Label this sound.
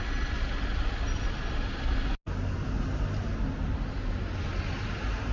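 traffic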